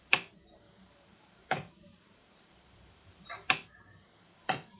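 Computer mouse clicking: four sharp, short clicks roughly a second apart, one of them a quick double click.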